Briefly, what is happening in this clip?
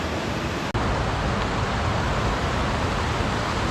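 Steady rush of flowing stream water.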